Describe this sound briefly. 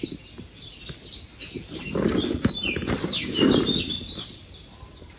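Small birds chirping in quick runs of short, high notes.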